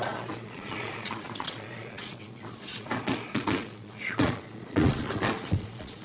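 Scattered light knocks and clicks, like things being handled or set down, over a faint steady low hum.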